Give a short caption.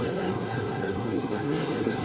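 Busy indoor badminton hall with a steady din of players and court noise.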